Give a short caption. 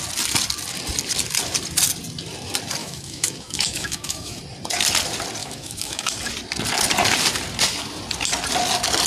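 Grapevine leaves and shoots rustling and crackling in irregular bursts as the vine is handled and stripped by hand during pruning, with a few sharp clicks.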